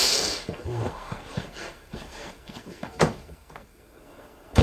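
A loud, short rustle of clothing as a man turns and moves off, then two sharp knocks about a second and a half apart.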